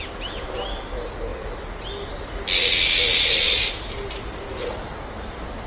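Azure-winged magpies calling: short quick chirps in the first second and again around two seconds in, then a loud harsh hissing rasp lasting about a second.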